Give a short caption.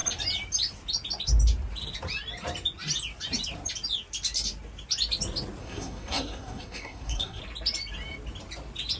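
A flock of small aviary birds chirping and chattering continuously, many short quick calls overlapping.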